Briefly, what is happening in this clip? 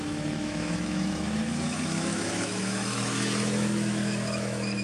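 Cars doing donuts: an engine held at high revs with tyres squealing.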